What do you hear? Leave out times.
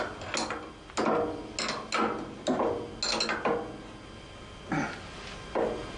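Steel spanner working nuts and bolts on a bandsaw's steel vice.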